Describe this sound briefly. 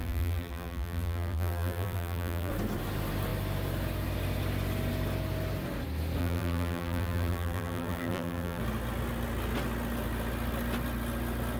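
Small old Furukawa crawler bulldozer's diesel engine running steadily under load as it pushes soil, the engine note shifting now and then.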